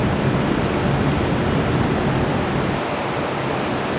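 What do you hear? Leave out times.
Steady, even rushing roar of a city street's background noise, with a faint low hum underneath.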